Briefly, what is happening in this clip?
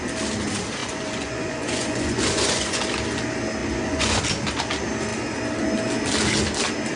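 Shark vacuum running with a steady motor whine as it sucks up confetti and sequins from a shag rug and carpet, the pieces rattling and clicking up through the head into the clear bin.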